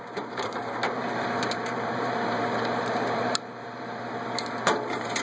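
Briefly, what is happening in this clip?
Desktop PC with many case and radiator fans running with a steady whir and faint hum while being booted, which fails to come up.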